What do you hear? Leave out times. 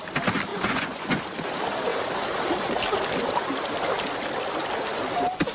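Fast white-water river rushing steadily.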